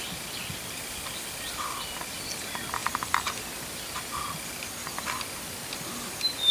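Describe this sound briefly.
A bird calling.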